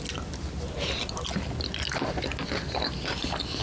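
Close-miked mouth sounds of someone chewing Cajun fettuccine: faint, wet clicks and smacks, with one sharper click about two seconds in.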